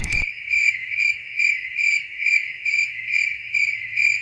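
A short loud burst right at the start, then a cricket chirping steadily at one pitch, about two chirps a second, with nothing else behind it.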